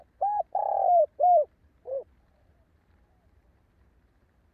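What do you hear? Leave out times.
Female spotted dove cooing.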